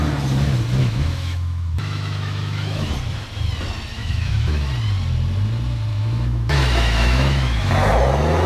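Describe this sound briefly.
Subaru engine revving up and down repeatedly under load on a steep offroad climb, its pitch rising and falling again and again.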